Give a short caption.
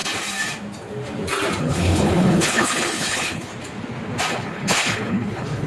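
Laser-cut steel discs being lifted and slid off the cutter's slatted steel bed, giving several short bursts of metal scraping and clanking. A steady mechanical hum runs underneath.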